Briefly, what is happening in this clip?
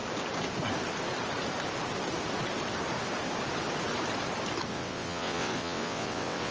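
Steady rush of flowing floodwater, with a few light splashes now and then from wading in the shallows.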